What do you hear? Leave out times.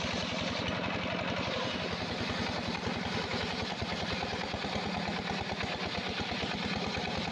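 Belt-driven circular sawmill ripping a sengon (albasia) log lengthwise: its engine runs steadily with a fast, even beat, while the blade cuts through the wood with a continuous loud rasp.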